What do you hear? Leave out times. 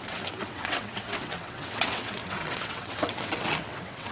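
Puppies moving about on pellet bedding: scattered soft crackles and rustles of shifting pellets over a faint steady low hum.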